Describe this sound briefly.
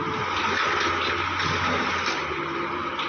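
Doosan DX140 wheeled excavator's diesel engine running under hydraulic load as it swings and works its bucket, with a steady whine and several sharp knocks from the bucket and linkage.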